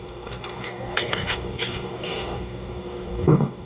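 Kitchenware being handled on a counter: scattered light clinks and clicks over a steady low hum, with one louder thump about three and a half seconds in.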